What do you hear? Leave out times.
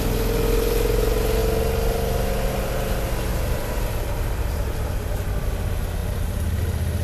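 A vehicle running: a steady low rumble, with a fainter tone above it that slowly rises and falls in pitch.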